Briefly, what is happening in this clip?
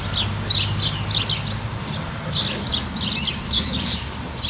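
Small birds chirping and twittering: many short, quick, mostly falling notes in close succession, over a steady low background rumble.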